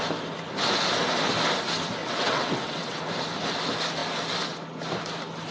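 Violent thunderstorm wind with driving rain: a dense, loud rushing that surges about a second in and dips briefly near the end.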